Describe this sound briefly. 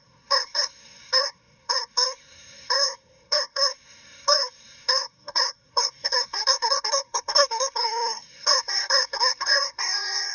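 Yellow rubber screaming-chicken squeeze toy being squeezed over and over, giving a fast, irregular run of short, loud honking squawks that rise and fall in pitch, with a few longer drawn-out ones mixed in.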